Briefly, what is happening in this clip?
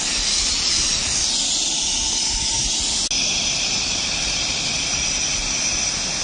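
High-pressure spray hissing steadily from the nozzle of a tractor-mounted sprayer's spray lance as it atomises liquid into a fine mist.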